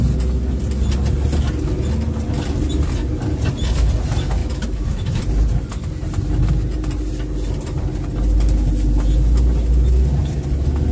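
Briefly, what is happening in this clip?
A Jeep Wrangler's engine running steadily under load as it crawls along a rough, snowy forest track, heard from inside the cabin as a heavy low rumble. Frequent short knocks and rattles from the body and suspension run through it as the wheels go over bumps.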